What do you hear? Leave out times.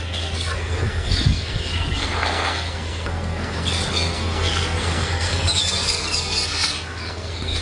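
A large flock of rose-ringed parakeets calling as they feed, many short calls overlapping.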